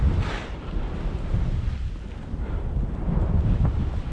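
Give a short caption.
Wind buffeting the microphone of a skier's body-mounted camera while skiing deep powder, mixed with the rush of skis through the snow.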